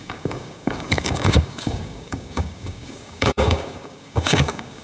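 Handling noise of a handheld microphone and papers at a lectern: a few scattered knocks and rustles, with one sharp, loud click about three seconds in.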